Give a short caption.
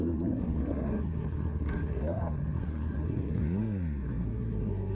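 Yamaha sport motorcycle's engine heard from the rider's seat, pulling away and accelerating through the gears. The engine note rises with the revs and drops back at each gear change or when easing off, several times over.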